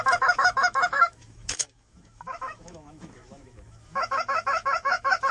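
Goose honking in two fast, even runs of about ten honks a second, a short run near the start and a longer one in the second half. A single sharp click falls between them.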